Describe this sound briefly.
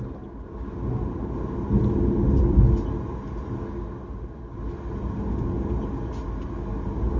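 Airliner cabin noise while taxiing after landing.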